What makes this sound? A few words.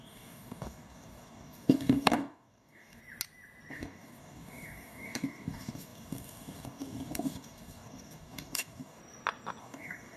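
screw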